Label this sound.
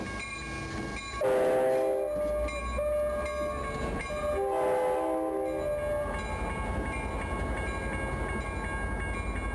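diesel locomotive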